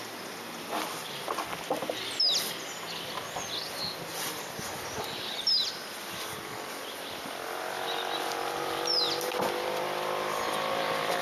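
A bird repeating a short, high call that falls in pitch, about every three seconds, four times. A few sharp knocks early on come with the tires being handled, and about two-thirds of the way through a steady hum comes in.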